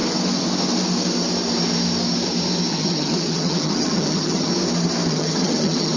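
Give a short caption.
Steady industrial roar with a constant high whine in a shipyard work space while flux-cored arc welding is under way, unchanging throughout.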